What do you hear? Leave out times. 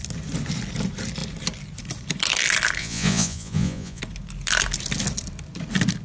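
Hands crushing and crumbling brittle dry flakes.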